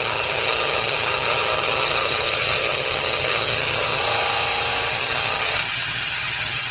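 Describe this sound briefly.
Ryobi cordless drill spinning the sanding drum of a homemade mini drum sander, running steadily with a hum of several tones as a strip of wood is fed under the drum.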